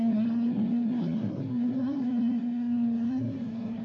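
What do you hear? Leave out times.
Several Lamborghini engines running together.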